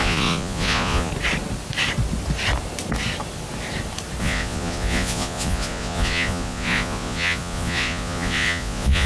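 Domestic cat purring faintly close to the microphone, with a soft rasp repeating about twice a second. A couple of low thumps come near the end.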